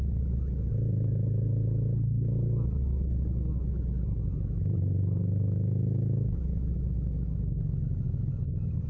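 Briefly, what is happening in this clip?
Yamaha MT-07 parallel-twin engine running in third gear at city speed.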